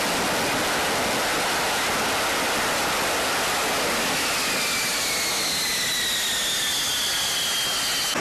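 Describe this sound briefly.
Lockheed Martin F-35B's jet engine and lift fan running loud and steady in hover mode.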